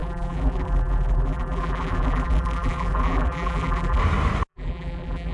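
City street traffic noise with wind rumbling on the microphone; it cuts out briefly near the end.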